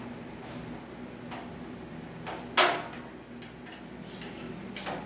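Screwdriver working a screw into a metal shelf bracket on a steel griddle-cart frame: a handful of scattered metallic clicks and knocks, the loudest a sharp knock nearly three seconds in.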